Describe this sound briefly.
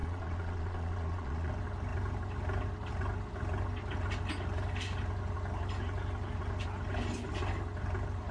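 Heavy diesel engine idling steadily.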